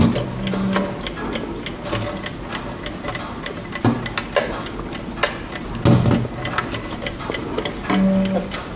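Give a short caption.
A serviced 1905 Junghans brass alarm clock ticking steadily, with a few louder knocks and clicks as the clock is handled and turned in the hand.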